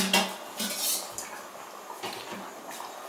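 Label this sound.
spatula stirring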